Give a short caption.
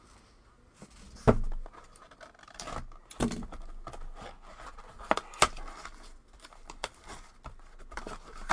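Trading-card packaging from a Panini Mosaic blaster box being torn open and crinkled by hand.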